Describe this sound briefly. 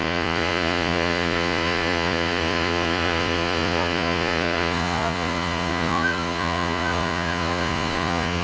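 A fire truck's engine running steadily, with indistinct voices of people around.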